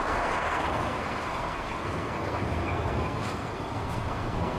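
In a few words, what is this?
tram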